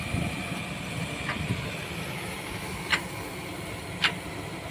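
A diesel engine idling steadily, with a few short sharp clicks as the pile hammer's fuel injection pump is worked by hand by its rope, squirting diesel from the injector.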